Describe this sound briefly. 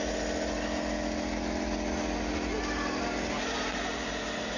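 A steady engine-like drone with several constant tones, over a background murmur of voices.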